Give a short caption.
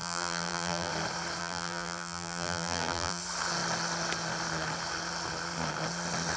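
Ryobi 40V battery string trimmer running at full speed, its nylon line whipping through tall centipede grass with a steady electric-motor whine and a high hiss. The whine dips briefly in pitch now and then as the line bites into thicker grass.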